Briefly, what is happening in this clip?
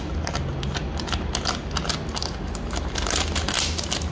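A beagle licking yoghurt off a thin clear plastic lid held in a person's fingers: the flexible plastic crackles and crinkles irregularly under the tongue and hands, with louder spells of crackling now and then.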